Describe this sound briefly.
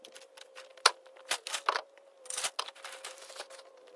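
Plastic sheeting and construction trash crinkling and rustling as it is gathered up by hand, with scattered sharp clicks and knocks, over a faint steady hum.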